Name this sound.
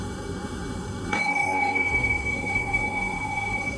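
bell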